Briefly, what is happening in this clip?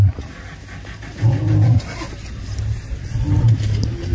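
Male lion roaring in deep grunts.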